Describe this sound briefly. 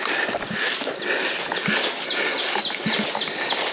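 Footsteps rustling and snapping through brush and leaf litter, with irregular sharp twig cracks.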